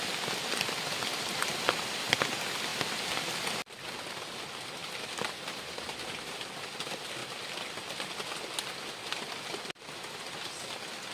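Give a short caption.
Steady rain falling on forest foliage and broad banana leaves, a dense patter. Its loudness jumps up or down abruptly a few times where separate takes are cut together.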